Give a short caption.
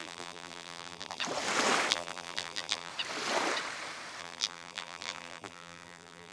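A flock of gulls and swans on the sea calling, with many short cries.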